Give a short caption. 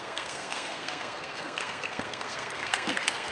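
Spectators in an arena applauding steadily. A few sharp clicks of a table tennis ball against bats and table sound over the applause as a rally gets going.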